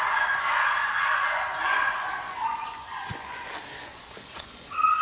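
Steady high-pitched drone of an insect chorus in woodland, with fainter mid-pitched calls coming and going underneath and a single soft knock a little before three and a half seconds in.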